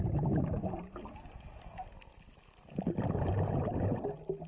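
Underwater bubbles gurgling from a scuba diver exhaling through a regulator, in two loud rushes: one ending about a second in and another starting about three seconds in, with a quieter lull between.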